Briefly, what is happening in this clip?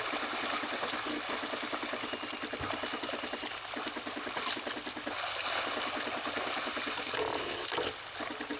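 Dogs wading and splashing in shallow pond water over a steady outdoor hiss, with a few sharp clicks.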